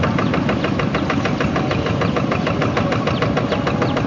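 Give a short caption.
Hand tractor's single-cylinder diesel engine running steadily under load while ploughing a wet rice paddy, a rapid, even putter.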